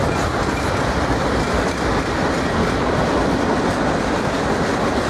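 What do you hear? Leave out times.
Freight cars of a Norfolk Southern manifest train rolling past close by, a steady, loud noise of steel wheels on rail.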